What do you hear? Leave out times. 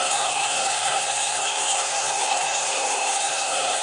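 Two-stroke chainsaw engine running at high revs, driving an angle-grinder attachment grinding metal. The engine note holds steady with slight wavers in pitch as the disc is loaded, over a continuous hissing grind.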